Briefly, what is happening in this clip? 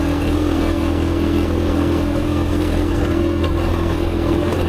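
Aveta Ranger Max motorcycle engine running at a steady pitch.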